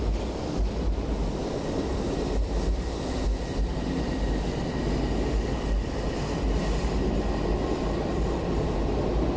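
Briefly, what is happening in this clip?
Odakyu electric commuter train running along an underground station platform: a steady rumble of wheels and running gear.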